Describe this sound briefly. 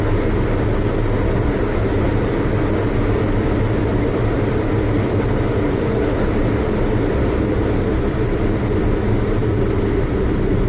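MTR Island Line M-Train heard from inside the passenger car while running through the tunnel: a steady, loud run of traction motor hum and wheel-on-rail noise.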